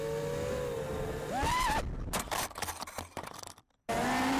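Racing quadcopter's brushless motors and propellers whining over a steady hiss. The whine rises sharply in pitch as the throttle is punched, then comes a rapid run of knocks and clatter as the drone crashes and tumbles. After a brief gap the motors whine again at a lower pitch over loud hiss.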